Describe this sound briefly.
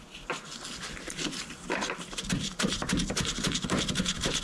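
Nitrile-gloved hands and a cloth shop towel rustling and crinkling while working in a motorcycle's side compartment, with many small clicks and knocks from parts being handled.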